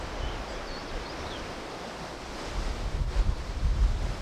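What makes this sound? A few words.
wind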